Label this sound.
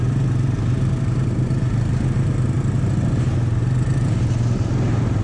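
vehicle engine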